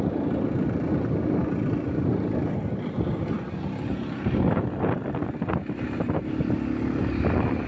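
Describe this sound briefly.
Motor scooter riding along, its engine running steadily under loud wind buffeting the microphone.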